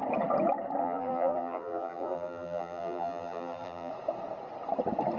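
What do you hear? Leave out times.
Scuba regulator breathing.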